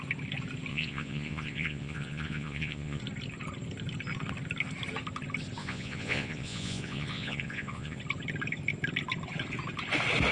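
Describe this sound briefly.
Shallow lake water lapping and trickling among water hyacinth beside a wooden boat, with small scattered ticks and a faint steady hum underneath.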